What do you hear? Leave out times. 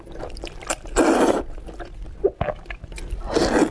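Close-miked eating sounds.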